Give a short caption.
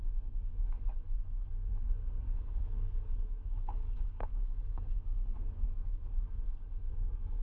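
Heavy tracked tractor's diesel engine running steadily under load.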